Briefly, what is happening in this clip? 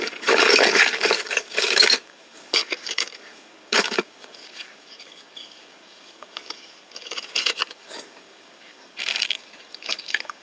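Hands handling eggshells, seashells and potting soil: bursts of crackly rustling with scattered sharp clicks of shell on shell and on a glass cup.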